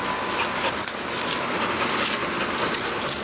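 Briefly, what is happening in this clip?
Dogs playing rough together on dirt ground: scuffling and rustling, with many scattered light clicks over a steady outdoor hiss.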